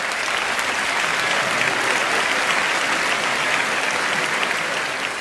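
Audience applauding, a steady wash of many hands clapping that dies down near the end.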